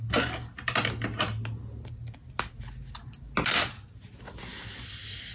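Hand-sewing handling noise: an embroidery needle worked through the stuffed cotton doll head, with scattered small clicks and rustles and one louder click about halfway through. Near the end comes a steady hiss as the embroidery floss is drawn through the fabric.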